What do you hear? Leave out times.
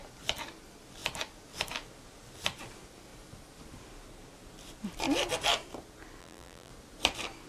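Kitchen knife slicing zucchini on a plastic cutting board: irregular sharp knocks of the blade striking the board.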